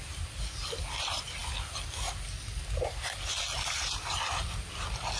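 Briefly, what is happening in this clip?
A macaque biting and chewing soft yellow fruit: short wet, crunchy bites come in scattered bursts.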